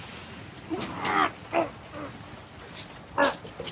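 A man's voice making a few short, wordless moaning sounds.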